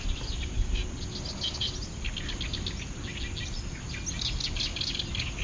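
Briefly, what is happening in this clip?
Small birds chirping and singing over a steady low rumble.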